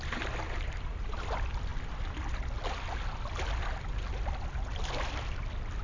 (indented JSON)
{
  "title": "Unnamed Road, Croton-On-Hudson, NY, USA - Beachplay-Croton Point",
  "date": "2019-11-26 08:34:00",
  "description": "You are listening to Hudson's playful waves in a cove on Croton Point on a sunny November morning. An intense machine world, despite the great distance, is always palpable.",
  "latitude": "41.17",
  "longitude": "-73.90",
  "altitude": "4",
  "timezone": "America/New_York"
}